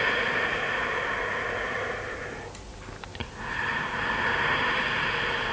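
Slow, deep breathing close to the microphone: two long breaths of about three seconds each with a short pause between them, and a small click in the pause.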